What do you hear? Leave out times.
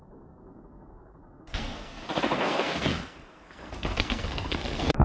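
2010 NS Surge steel mountain bike landing a jump and riding off over a dirt trail: tyre noise on the dirt with many sharp knocks and rattles from the bike.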